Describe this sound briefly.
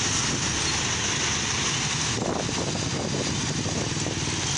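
A light truck and several motorcycles running close by as they move off slowly in a line, their engines making a steady, loud mix.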